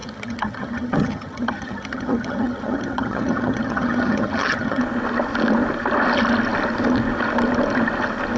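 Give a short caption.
Water rushing and slapping along a Stellar SR G2 surfski hull in rough, wind-driven sea, with irregular sharp splashes and a steady low hum underneath.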